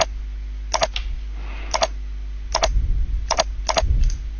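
Computer mouse clicking, about eight short clicks at irregular intervals of half a second to a second, faint over a low steady hum.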